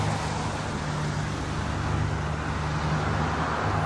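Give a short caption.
Steady road traffic noise from passing vehicles.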